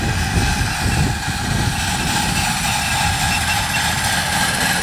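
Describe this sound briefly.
A 7.25-inch gauge coal-fired live-steam Clishay beam-engine locomotive running past close by, hauling loaded ride cars: a steady rumble of the engine working and wheels on the rails.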